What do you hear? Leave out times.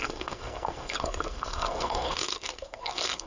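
Someone chewing crunchy food close to the microphone.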